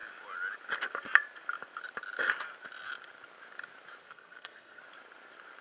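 Scuba gear being handled close to the camera: faint clicks, knocks and scrapes of fittings, straps and hoses, most of them in the first three seconds.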